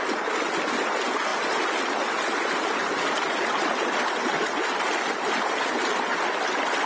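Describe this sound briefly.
Muddy flash-flood water rushing and pouring over a bank in a steady, unbroken rush.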